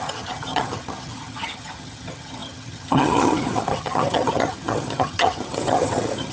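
Thick brown butter icing being stirred in a glass measuring cup, the utensil clicking and scraping lightly against the glass. A few faint clicks at first, then busier from about two and a half seconds in.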